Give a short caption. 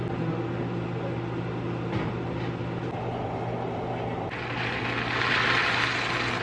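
A steady low hum with a couple of scrapes of a spatula in a metal pan of baked beans.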